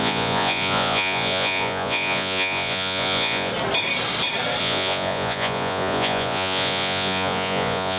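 A few light metallic clicks and clinks as an old truck's ignition switch housing is worked apart with a screwdriver, over steady background noise that is louder than the clicks.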